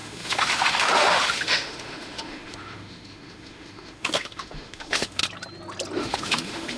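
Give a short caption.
Hands groping through a muddy, water-filled pit for fish, sloshing and splashing the muddy water, with trickling as mud and water drip back.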